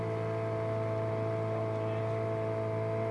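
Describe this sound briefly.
A small boat's engine running at a steady speed, an even, unchanging drone heard from on board.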